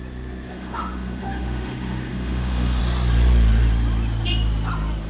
early evening at the beach promenade, traffic passing by, people stroll along with flip flops a dog barking continously
soundmap international: social ambiences/ listen to the people in & outdoor topographic field recordings
via roma, 2 August 2009